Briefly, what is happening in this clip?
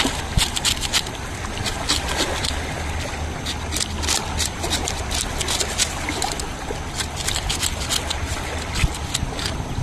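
Kitchen knife scraping the scales off a small fish held in the hand: a quick, irregular run of rasping scrapes and clicks.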